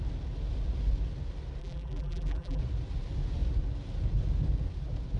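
Cabin noise of a Suzuki Swift driving on a wet road in rain: a steady low rumble with a fainter hiss of tyres on the wet surface.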